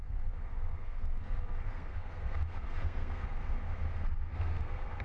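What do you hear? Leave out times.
Wind buffeting the camera's microphone on a fast road-bike descent.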